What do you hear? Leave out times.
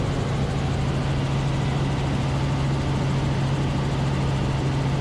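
Robinson R44 helicopter's piston engine and rotors running steadily: a constant low drone with an even rushing noise over it.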